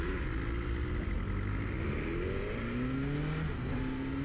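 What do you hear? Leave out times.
BMW S1000R's inline-four engine heard from the rider's seat.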